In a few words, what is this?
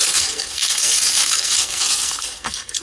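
dry leaves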